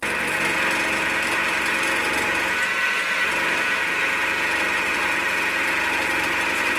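Small milling machine taking a heavy face cut, about 1.5 mm deep, in hot rolled steel with a homemade face mill carrying carbide SEHT inserts. It makes a steady, even cutting sound with a high whine, and cuts in abruptly just after the start.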